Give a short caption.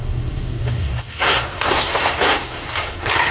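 A low steady hum.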